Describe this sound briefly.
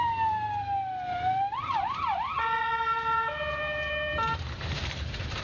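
Hungarian ambulance sirens heard from inside a following ambulance.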